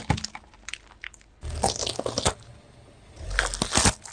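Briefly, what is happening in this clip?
Objects cracking and crunching as they are crushed under a car tyre, one burst after another with short pauses between them.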